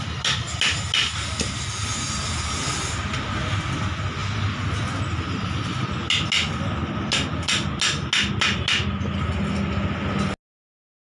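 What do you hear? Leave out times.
Sharp hammer strikes on metal, in short runs of a few quick blows, over a steady workshop hum.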